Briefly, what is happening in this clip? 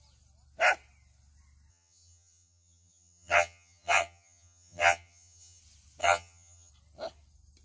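A dog barking at a turtle in play, in about twenty short, sharp single barks at an irregular pace. The barks come in quick runs.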